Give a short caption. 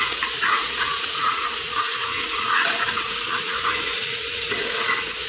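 Chopped onion sizzling as it fries in hot soybean oil in an aluminium pot, with a spoon stirring and scraping it around the bottom of the pot.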